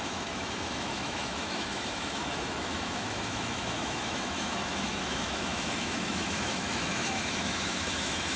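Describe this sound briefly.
BR Standard Class 7 'Britannia' 4-6-2 steam locomotive 70013 Oliver Cromwell rolling into a station with its train, steam hissing. The sound grows steadily louder as the engine approaches and passes close by.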